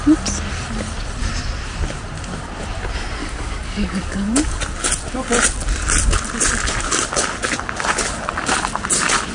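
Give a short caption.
Footsteps walking at a steady pace on a garden path, with wind rumbling on the microphone.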